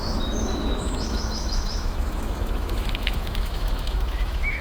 cologne, merheim, merheimer heide, forrest and plane
soundmap nrw: social ambiences/ listen to the people in & outdoor topographic field recordings